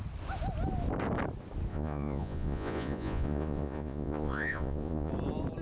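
Wind buffeting the microphone aboard a small sailboat under way, with water splashing along the hull. Voices break through the wind, including a high rising-and-falling cry near the end.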